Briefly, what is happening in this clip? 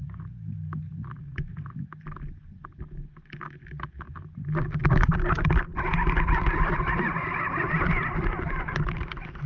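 Muffled water noise picked up by an underwater camera, a low rumbling wash with scattered sharp clicks and knocks.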